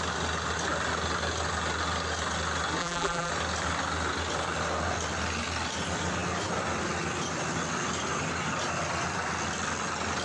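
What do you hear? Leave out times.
Small hydraulic borewell drilling rig running steadily as it drills a water bore: a constant machine noise with a steady low hum and no change in pace.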